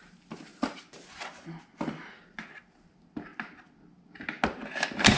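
Plastic clicks and knocks as an infant car seat is handled on a Peg Perego YPSI stroller frame, with a loud clunk a little after four and a half seconds in.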